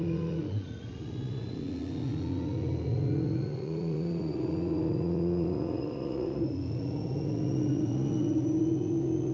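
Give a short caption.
Supercharged LS3 V8 of a Chevy SS with a Whipple 2.9 blower, on a chassis dyno.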